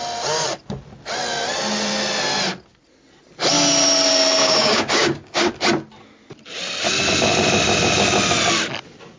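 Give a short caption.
Bosch cordless drill-driver driving screws into wood.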